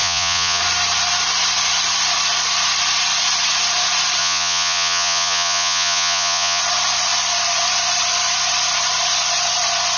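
Engine-driven circular blade of a homemade Lucas Mill-style sawmill ripping along a log, a loud, steady cutting noise over the engine's drone. About a second before the end the cutting noise drops away sharply, leaving the engine running much more quietly.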